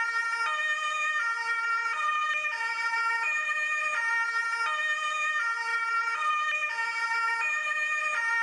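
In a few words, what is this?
siren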